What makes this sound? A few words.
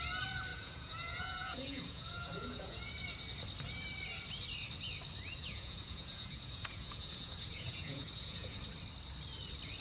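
insects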